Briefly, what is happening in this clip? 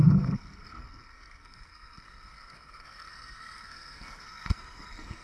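Zipline trolley pulleys rolling fast along the steel cable.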